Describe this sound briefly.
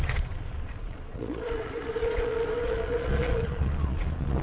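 Wind buffeting an action camera's microphone while riding, a loud, steady low rumble.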